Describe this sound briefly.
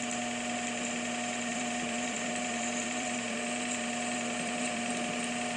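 Metal lathe running at a steady speed, its motor and gears giving an even hum, while a twist drill in the tailstock is fed into the spinning part to drill its center hole.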